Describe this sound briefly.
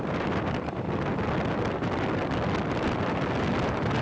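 Wind buffeting the microphone at an open carriage window, over the steady rumble and clatter of a passenger train running on the rails.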